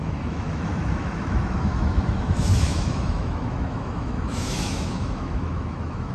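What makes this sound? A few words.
hiss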